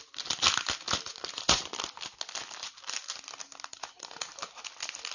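Clear plastic packet of diamond painting drills crinkling and crackling as it is handled, with sharper crackles about a half and one and a half seconds in.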